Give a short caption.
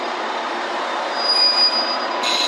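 KiHa 47 diesel railcar rolling past along the platform with steady running noise.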